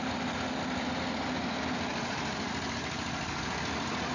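Diesel engine of a Hyundai 220-9S crawler excavator running steadily as it digs in a riverbed.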